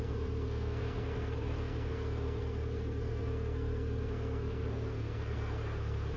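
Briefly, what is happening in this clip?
Mooney M20E's four-cylinder Lycoming engine and propeller running steadily at low ground power, with a deep, even drone.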